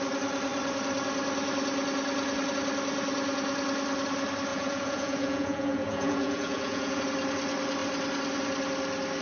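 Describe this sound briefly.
Multi-head sleeping-bag quilting machine running, its row of sewing heads stitching through the wadding.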